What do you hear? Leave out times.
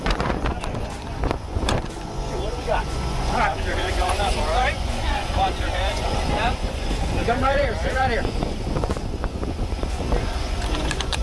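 Propeller engine of a skydiving jump plane running steadily with a loud drone.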